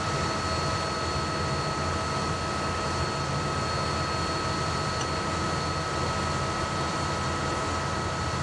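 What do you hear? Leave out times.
Combine harvester running steadily at a constant speed, a low engine drone with a steady high-pitched whine over it.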